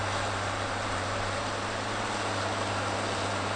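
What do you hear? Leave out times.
White Field Boss 185 tractor's Cummins 8.3-litre inline six-cylinder diesel running steadily under load, pulling a chisel plow through corn stalks. The engine drone holds steady.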